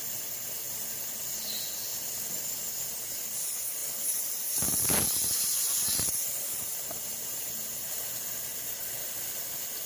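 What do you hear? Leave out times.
Steady hiss from the milling machine during a cutting pass on the 3D-printed fixture.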